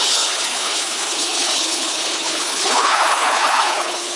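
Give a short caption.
CNC plate shearing machine running with a steady hum while its front feeder pushes a rusty steel plate toward the blade.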